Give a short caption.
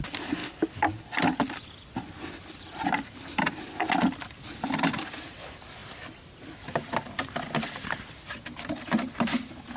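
Large plastic bottles being handled and pressed into holes in sandy soil: irregular crinkles and knocks of the plastic, with the scrape and rustle of hands working the sand around them.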